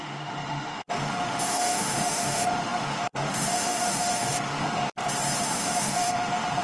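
ComMarker Omni 1 5 W UV galvo laser engraver at work, heard three times as about a second of high, hissing buzz over a steady machine hum and a faint tone, with sudden breaks between them.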